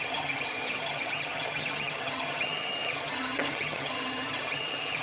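Creality CR-10S 300 3D printer running a print: its stepper motors whine in short segments whose pitch steps and glides as the print head changes speed and direction. A single sharp click about three and a half seconds in.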